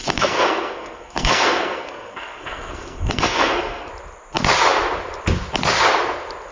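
Pistol fired about seven times at an uneven pace, shots a second or more apart with one quick pair, each shot followed by a rolling echo.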